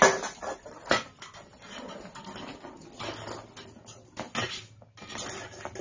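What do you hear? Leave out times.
Aluminium drink can clinking and rattling as a sun conure pushes and rolls it across a wooden floor with its beak: a quick run of sharp metallic knocks and clatters.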